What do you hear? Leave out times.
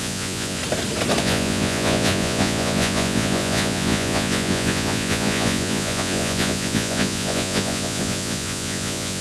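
Water and air rushing through the clear chamber of a milking system's milk meter during its wash cycle, a steady hiss over a low machine hum with scattered faint clicks.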